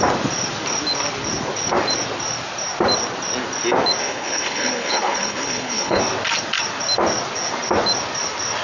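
Distant aerial firework shells bursting: a string of separate dull bangs at irregular intervals, about seven in all, the sharpest near the end. Under them, crickets chirp steadily about three times a second.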